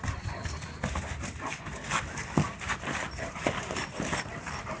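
A dog spinning in tight circles on artificial grass, its paws scuffing and patting the turf in quick, irregular steps.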